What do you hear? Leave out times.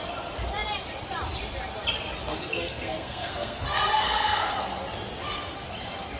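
Badminton hall ambience: short racket-on-shuttlecock hits and players' voices echoing in a large gymnasium.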